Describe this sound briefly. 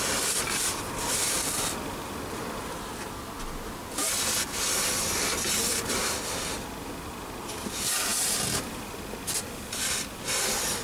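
A heavy steel lathe chuck with a loose backplate on top, handled and turned round by hand on a plywood board: intermittent scraping and rubbing of metal on wood, in several short bouts with brief pauses.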